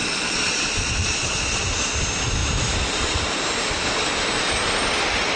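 Small turbojet (microturbine) engine running loud and steady: a rushing blast of exhaust with a high-pitched turbine whine that climbs slowly in pitch as the engine spools up.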